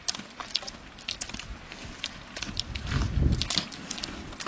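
Ski-pole tips striking the asphalt in quick, irregular clicks as roller-skiers skate uphill past. A brief low rumble comes about three seconds in, as one skier passes close.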